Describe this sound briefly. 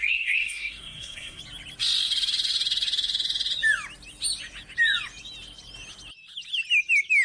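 Common iora (cipoh) singing in repeated phrases: a long, steady high whistle.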